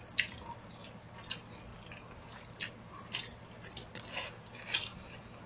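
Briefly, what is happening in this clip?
Wet, sticky eating sounds of people chewing gelatinous ox-foot skin and tendon.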